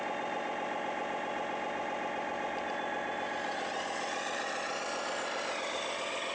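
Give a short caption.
Diesel engine sound of 1/14-scale RC construction models idling steadily.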